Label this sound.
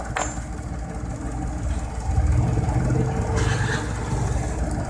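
pry tool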